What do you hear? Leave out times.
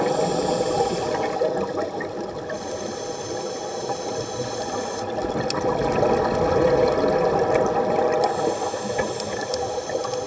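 Scuba regulator breathing recorded underwater.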